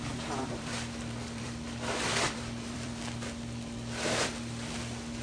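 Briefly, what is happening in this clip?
A steady low hum.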